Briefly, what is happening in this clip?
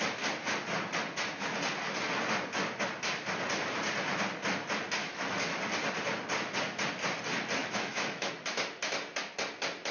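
A percussion ensemble drumming with sticks on galvanized metal trash cans: a fast, continuous rhythm of sharp metallic strikes.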